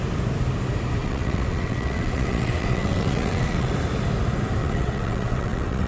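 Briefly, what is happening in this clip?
Steady city street traffic noise: a low rumble of motorbikes and cars passing on a wide road, with no sharp knocks or bangs.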